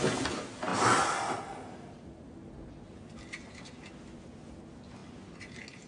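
Two loud rushes of noise in the first two seconds as a man sits down heavily on a bed, the second the louder. Then a few faint clicks.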